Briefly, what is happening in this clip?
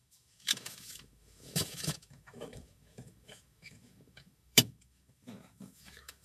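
Cordless screwdriver run in a series of short bursts with pauses between, driving the screws that hold the car's interior trim back in place after a tweeter install.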